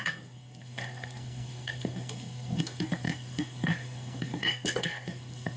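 Metal kitchenware clinking: a scattered series of light taps and clinks from a metal measuring cup and a stainless steel mixing bowl, a few with a short ring, over a steady low hum.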